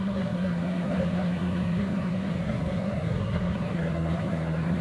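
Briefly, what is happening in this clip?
McLaren P1 GTR's twin-turbo V8 starting up.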